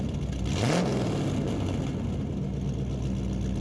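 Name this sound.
engine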